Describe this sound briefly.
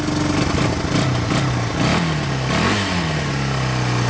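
Yamaha Bear Tracker ATV's single-cylinder four-stroke engine idling.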